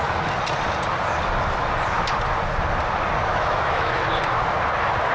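A steady rushing background noise, with a few faint clicks from a hand screwdriver driving a wood screw into a pine cage leg.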